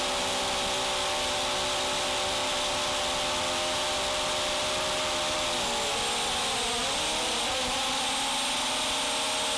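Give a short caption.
Brushless motors and propellers of a QAV250 racing quadcopter whining steadily in flight, heard close from the onboard camera.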